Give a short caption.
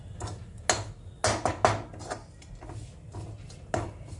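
Perforated steel spoon scraping and knocking against a metal kadai while semolina and nuts are stirred and roasted, in irregular clusters of scrapes and clanks over a steady low hum.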